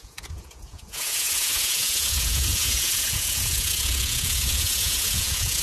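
A few faint handling clicks, then, about a second in, abrasive paper on a flat block starts being rubbed hard back and forth over the rusty steel cheek of an axe head clamped in a vise: a steady, loud scratchy hiss with a low rumble under it, sanding off the rust.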